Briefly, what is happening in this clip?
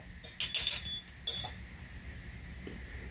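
Small metal candle-care tools (snuffer, wick trimmer, wick dipper) clinking lightly as they are handled.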